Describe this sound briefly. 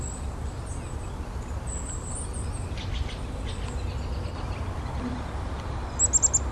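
High, thin chirps of small songbirds over a steady low outdoor rumble.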